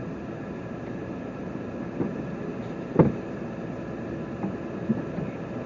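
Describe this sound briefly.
Steady road and engine noise heard inside a moving car's cabin.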